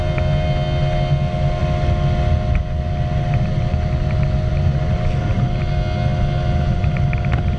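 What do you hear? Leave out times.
Rolls-Royce BR715 turbofan of a Boeing 717 at takeoff thrust, heard from inside the cabin: a loud steady drone with several steady humming tones over a low rumble.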